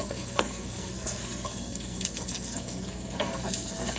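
Chopped onion frying in a little oil in a pan with a faint, steady sizzle, with a few light taps and scrapes of a wooden spatula as it is pushed in and stirred.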